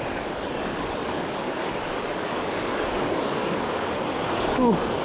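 Surf washing in and breaking over shore rocks, with wind buffeting the microphone. Near the end a short, falling vocal exclamation is the loudest moment.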